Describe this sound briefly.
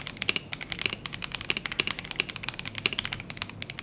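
Fast, continuous typing on a mechanical keyboard fitted with Zuoce Pink Purple White linear switches in stock form (long-pole POM stems, factory lubed), with a few brief pauses.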